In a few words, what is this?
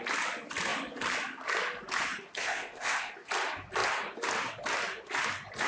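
audience clapping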